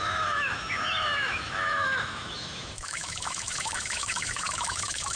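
A bird calls three times. About three seconds in, a small irrigation sprinkler takes over, spraying water in a steady hiss and patter of falling drops.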